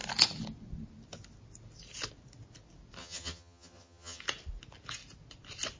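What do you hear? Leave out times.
Soft modelling clay being peeled and pulled out of a plastic compartment case.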